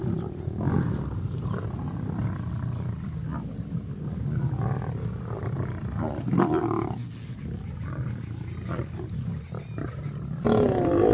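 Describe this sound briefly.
Several lions growling as they fight among themselves over a freshly killed buffalo calf carcass.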